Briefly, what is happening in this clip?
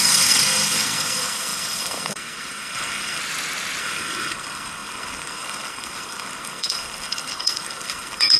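Minced garlic and dried pepperoncino sizzling in olive oil and butter in a frying pan, stirred with metal chopsticks that clink and make the pan ring.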